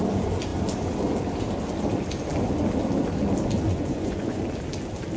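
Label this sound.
thunderstorm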